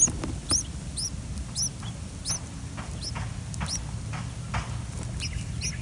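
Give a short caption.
Bulbul nestlings begging in the nest.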